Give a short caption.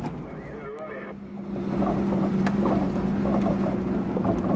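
Jeep engine running at low speed while crawling off-road.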